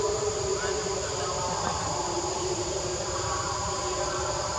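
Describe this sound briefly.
Steady drone of forest insects: a continuous high-pitched buzzing over a lower, wavering hum.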